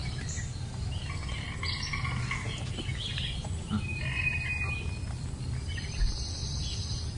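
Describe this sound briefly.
Birds chirping and calling now and then in short high notes over a steady low background rumble.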